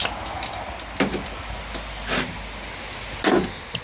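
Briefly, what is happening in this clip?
Small sharp clicks and knocks from hands working bare wires and connectors in a boat's battery compartment while wiring a bilge pump.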